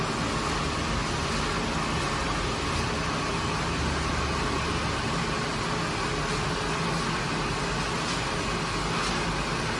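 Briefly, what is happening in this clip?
Steady machine drone with a low hum and no speech.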